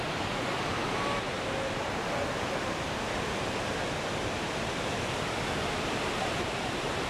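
Chitrakoot Falls on the Indravati River thundering close by in heavy, silt-brown flood, a loud steady rush of falling water and spray. It comes in suddenly at the start.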